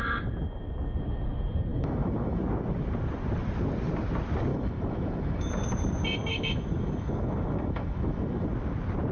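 Loud Bike Mini bicycle car horn honking in a quick run of short blasts for about a second at the start. About five seconds in comes a shorter, higher-pitched ringing signal in quick pulses, over steady wind on the microphone.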